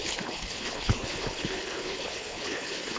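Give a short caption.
River water running and gurgling steadily, broken by a few dull thumps.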